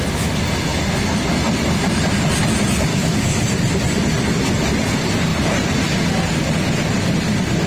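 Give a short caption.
A long Indian Railways freight train of covered boxcars passing close by, headed by two electric locomotives: a steady, loud rumble of wheels and wagons on the rails.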